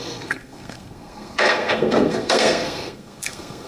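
Craftsman steel sockets clinking against each other and sliding on a metal socket rail as they are handled. A faint click comes first, then a quick run of sharp metallic clinks about one and a half to two and a half seconds in.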